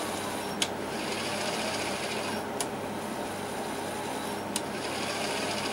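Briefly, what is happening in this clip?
A VHS deck's brushless DC capstan motor spinning with a steady whirr, run from hand-held wires on its board.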